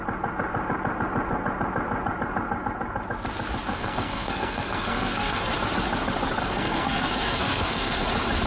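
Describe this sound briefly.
A rush of grain and chaff streaming through the air.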